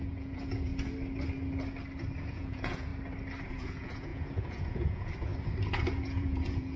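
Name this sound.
machinery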